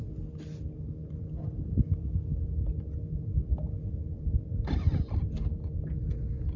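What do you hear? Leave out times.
Steady low rumble with a faint steady hum, as aboard a small boat on the water.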